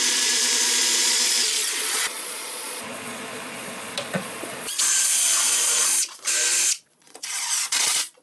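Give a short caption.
Sliding miter saw motor running steadily.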